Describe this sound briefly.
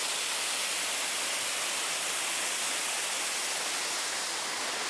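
Steady rushing of the Huk waterfall, about 15 metres high, falling into its rock pool.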